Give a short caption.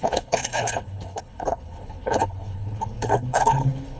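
Plastic sink drain fittings being screwed tight by hand on the underside of a composite sink: irregular light clicks and scrapes of plastic threads and parts.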